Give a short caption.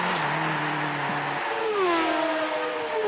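Rally car engine running hard with a hiss of sprayed gravel.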